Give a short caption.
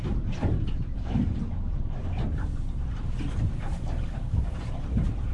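Boat motor running steadily at trolling speed, heard from inside the cabin as a low hum.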